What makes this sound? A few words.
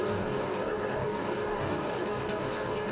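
lathe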